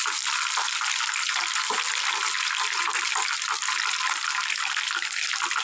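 Masala-coated fish pieces deep-frying in hot oil in a pan, the oil sizzling and crackling steadily.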